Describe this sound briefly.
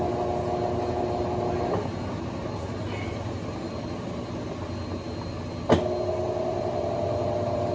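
Colormaq LCA12 top-loading washing machine spinning between rinses.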